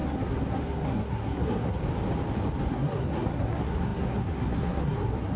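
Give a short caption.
Royal Enfield Scram 411's single-cylinder engine running steadily at highway cruising speed, heard under heavy wind rush on the microphone.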